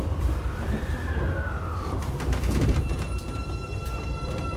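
Osaka Metro 24 series subway car running, heard from inside: steady wheel-on-rail rumble under the whine of its Hitachi IGBT VVVF inverter. A tone glides up and back down in the first two seconds, then from about three seconds in a steady whine of several pitches sets in.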